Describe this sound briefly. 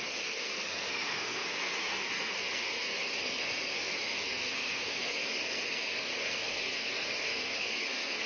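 River water pouring down the stone steps of a weir, a steady rushing noise with no change.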